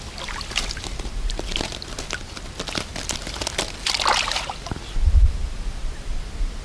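Small water splashes and light clicks as a freshly caught fish is handled into a wire mesh fish basket at the water's edge, with a larger splash about four seconds in.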